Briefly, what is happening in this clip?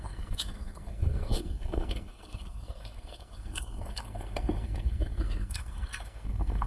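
Close-up chewing and biting of beef meatballs and noodles, with crunches and many short sharp clicks scattered throughout.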